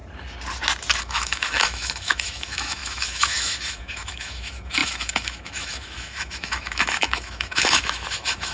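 Small cardboard box being opened by hand: a paper seal peeled and torn off the flap, with light rustling of the card and scattered small clicks, the sharpest about one and a half seconds in.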